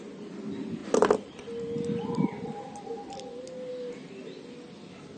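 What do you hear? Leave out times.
Doves cooing in the background, low drawn-out notes repeated through the clip.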